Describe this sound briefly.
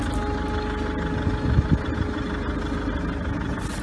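Electric folding-hardtop roof mechanism of a coupé-convertible whining steadily as the roof folds back and stows into the boot, over a low rumble.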